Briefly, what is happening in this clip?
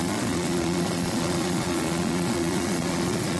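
Bucket truck's engine running steadily at one even pitch.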